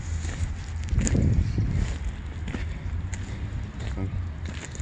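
Wind buffeting the microphone, a steady low rumble, with a louder rough patch about a second in and a few clicks of camera handling.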